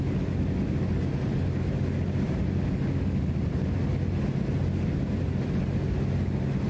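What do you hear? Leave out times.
Engine running steadily at idle: a continuous low, even hum.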